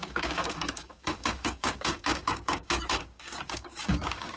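A quick run of sharp plastic clicks and taps, about seven a second for a couple of seconds, as the Dyson DC39's plastic duct and hose parts are handled, with softer clicking before and after.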